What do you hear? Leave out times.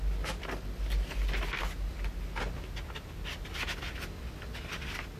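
Paper rustling and crinkling in short, scattered bursts as a kraft paper envelope, a card and paper stickers are handled.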